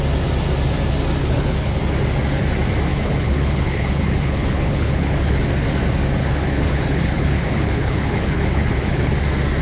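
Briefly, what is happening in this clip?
Ecureuil H125 (AS350 B3) helicopter in flight, heard inside the cockpit: its Arriel 2B turbine and main rotor make a steady, loud drone with a strong low hum.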